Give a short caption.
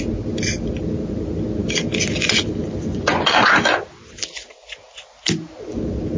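Small plastic containers being handled over a glass bowl of slime, with sequins and foam beads shaken out of a plastic box: a scattered series of short crackles, clicks and rattles, a few of them sharply louder, over a steady low hum.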